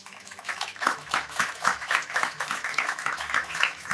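A small crowd applauding: many hands clapping at once, building up about half a second in and carrying on steadily.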